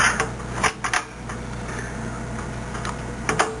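Clicks and scraping of an expansion card being pushed and rocked into a white PCI slot on a motherboard, the card not seating: a short rustle at the start, then scattered sharp clicks around a second in and again near the end.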